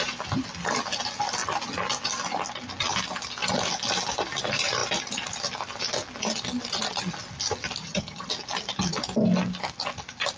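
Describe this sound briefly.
Egg frying in oil in a pan, a steady sizzle, with clicks and scrapes of a spatula against the pan as the egg is turned.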